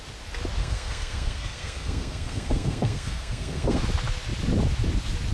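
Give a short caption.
Wind buffeting an outdoor microphone.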